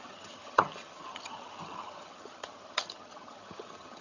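Two sharp clicks about two seconds apart, the first and louder about a second in, with a few fainter ticks over a faint hiss.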